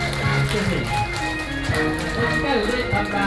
Bali, New Taipei City - at the seaside park
New Taipei City, Taiwan, 1 July 2012, ~17:00